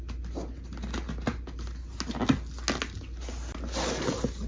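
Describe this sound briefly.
Paper shipping labels and packaging being torn and crinkled on a cardboard gift box, with scattered taps and knocks as the box is handled.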